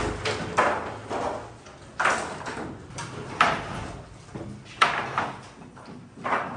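Wooden shoring poles knocking and clattering, a sharp hollow knock about every second and a half, each trailing off briefly, typical of timber props being struck loose or dropped onto a pile during formwork stripping.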